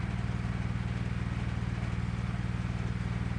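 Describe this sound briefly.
Belsaw circular sawmill running steadily, driven off a tractor's PTO shaft: an even engine drone with the saw and drive turning, no change in pitch or level.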